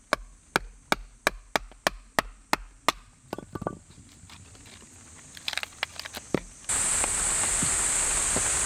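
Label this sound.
knife on wood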